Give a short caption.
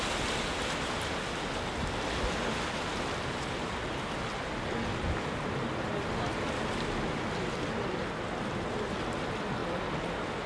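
Sea surf breaking and washing over rocks, a steady rushing noise.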